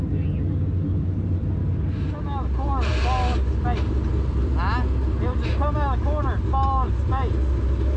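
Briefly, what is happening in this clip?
Dirt-track crate race car's engine running hard at high revs, heard from inside the cockpit.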